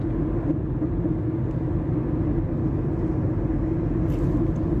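Steady engine and road rumble heard from inside a moving car's cabin, with a constant low hum.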